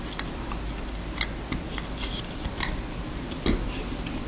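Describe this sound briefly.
Light, irregular clicks and taps of a small wooden stick mechanism being handled and worked by hand, its parts clacking against each other and the tabletop.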